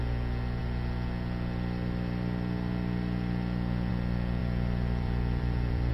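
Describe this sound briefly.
Steady electrical mains hum, a stack of low droning tones, slowly swelling and fading in loudness with no other sounds on top.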